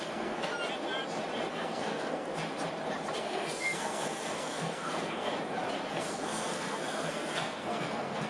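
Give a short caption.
Vintage R1/R9 subway train running through an underground station, heard from inside the front car: a steady rumble with wheels clicking over the rail joints.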